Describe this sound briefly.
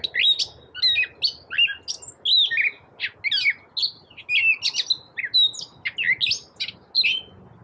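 Gray catbird singing.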